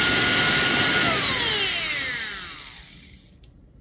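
Rockwell Model 60 jigsaw's electric motor running flat out with its gear housing open, a loud steady whine. It is switched off about a second in and winds down over about two seconds, the whine falling in pitch as it slows, followed by a light click.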